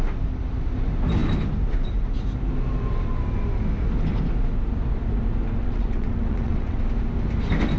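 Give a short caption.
Bus engine running and the bus rattling along, heard from the driver's cab, with scattered clicks and knocks.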